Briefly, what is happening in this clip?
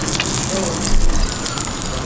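Salmon skewers sizzling over charcoal embers, with a steady hiss and frequent crackles and pops from the coals.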